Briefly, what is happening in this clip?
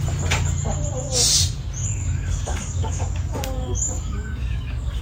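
Chickens clucking, a few short calls scattered through, over a steady low hum.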